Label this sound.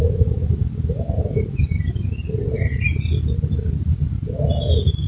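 bird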